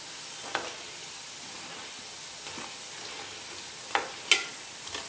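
Sticks of maida dough for petha deep-frying in hot oil, sizzling steadily, while a perforated metal frying spoon turns them and clinks against the pan: once about a second in and twice close together about four seconds in, the last clink the loudest and briefly ringing. The frying is nearly done, and the bubbling is being left to die down so the thick sticks cook through.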